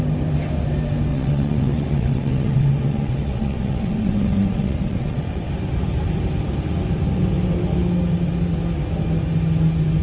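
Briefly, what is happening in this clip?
Z20500 double-deck electric train heard from inside its motor car: steady rumbling running noise with a motor whine that falls slowly in pitch throughout as the train slows on its approach into a station.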